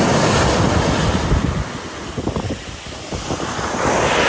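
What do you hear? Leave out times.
Ocean surf: small waves breaking and foamy water washing up the sand at the water's edge.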